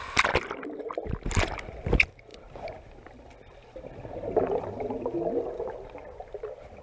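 Swimming-pool water splashing loudly a few times as the camera goes under, then the muffled sound of water heard from below the surface, swelling again about four and a half seconds in.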